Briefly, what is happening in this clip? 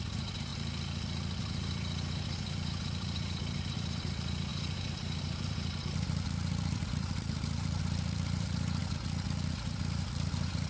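Norman T300 air-cooled flat-twin petrol marine engine running steadily.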